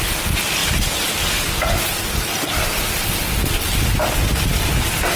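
Chicken pieces sizzling in hot oil in a frying pan as they are lightly fried, stirred with a wooden spatula that knocks and scrapes against the pan now and then.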